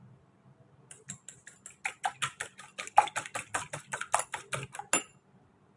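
Small wire whisk beating raw eggs in a ceramic bowl, its wires clicking rapidly against the bowl, about six strokes a second. The beating starts about half a second in and stops about four and a half seconds in.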